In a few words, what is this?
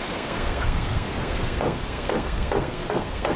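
hammer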